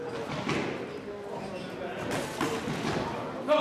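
An amateur boxing bout: several dull thuds of gloves and boxing shoes on the ring canvas, with voices shouting around the ring. The loudest is a sharp shout near the end.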